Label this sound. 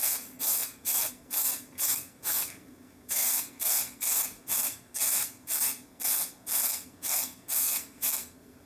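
spray paint can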